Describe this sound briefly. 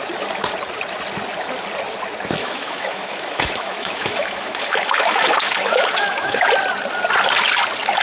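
A shallow rocky stream trickling steadily.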